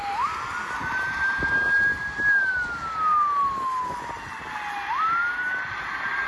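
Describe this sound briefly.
Fire engine siren wailing as the engine runs to an emergency call: each cycle a quick rise in pitch.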